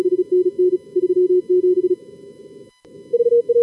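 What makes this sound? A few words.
Morse code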